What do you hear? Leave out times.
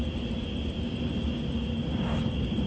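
Night insect chorus of crickets chirping in a fast, even pulse, with a steady high tone over a low rumble.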